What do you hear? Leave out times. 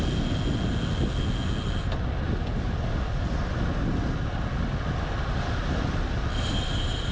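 Steady rush of wind over the microphone of a moving bicycle, with a thin high whine that cuts out and returns several times.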